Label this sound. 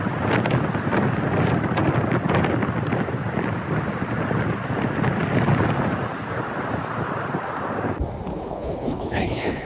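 wind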